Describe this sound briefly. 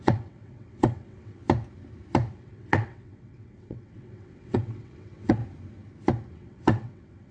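Chinese cleaver chopping Japanese cucumber on a wooden chopping board.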